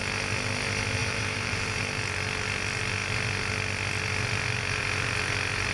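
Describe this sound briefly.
Go-kart's single-cylinder Honda clone four-stroke engine running at speed, recorded on board the kart.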